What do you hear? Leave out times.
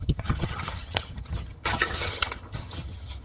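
Sheets of paper rustling and sliding as they are handled and moved on a desk, with light taps and scratches of a marker pen on paper.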